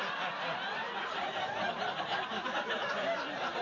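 Audience laughing at a comedian's punchline: a dense, steady wash of many people laughing together.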